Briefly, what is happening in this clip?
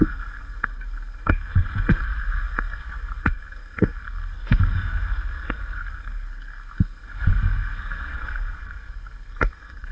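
Stand-up paddleboard being paddled through calm water.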